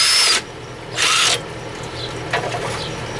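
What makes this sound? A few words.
drill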